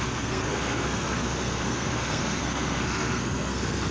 Via Fontesecco, LAquila AQ, Italia - men at work at a construction site
Men and machines at work on a road under the bridge. They're working on the public and private reconstruction after the Earthquake of 2009.
Abruzzo, Italia, 6 June 2020